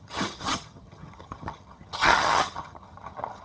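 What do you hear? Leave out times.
Hook-and-loop (Velcro) lower straps on tree-climbing spurs being ripped open.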